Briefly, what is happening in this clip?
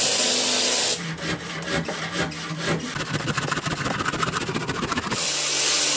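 Electric angle grinder working a wooden plank: the motor's whine changes under load as the disc sands and grinds the wood.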